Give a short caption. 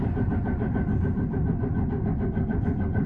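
Tobu 6050 series electric train running at speed: a steady rumble of wheels on rail and running gear, with scattered clicks.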